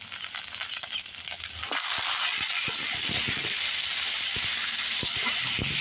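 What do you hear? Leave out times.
Mutton pieces sizzling in a hot metal kadai while a flat metal spatula stirs and scrapes them, with frequent clicks and scrapes of metal on metal.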